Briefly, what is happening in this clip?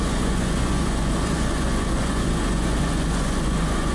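Audi TT 1.8T turbocharged four-cylinder idling steadily, warming up to operating temperature with its cooling system freshly refilled after a radiator replacement.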